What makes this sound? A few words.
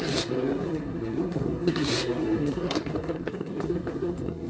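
car engine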